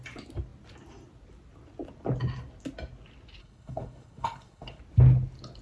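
Close-up eating sounds: soft chewing, lip smacks and small clicks of fingers picking at food, with sips of water from a glass. A louder thump about five seconds in.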